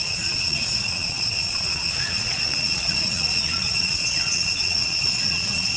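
Steady, high-pitched insect drone, one even whine with an overtone, over a low background rumble.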